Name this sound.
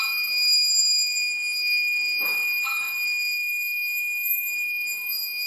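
buzzer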